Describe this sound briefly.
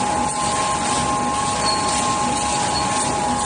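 Automatic multi-colour tube UV screen printing machine running: a steady mechanical hum and hiss with a steady two-note whine and a faint regular beat.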